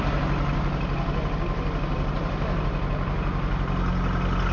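Heavy truck's diesel engine running steadily.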